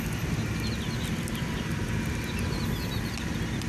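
Small open wood fire crackling steadily, with a sharp pop a little after three seconds in.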